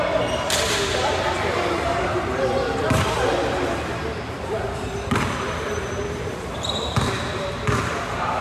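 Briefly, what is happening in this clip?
Basketball bouncing on a hardwood gym floor during a game, with players' and spectators' voices carrying through a large gym hall.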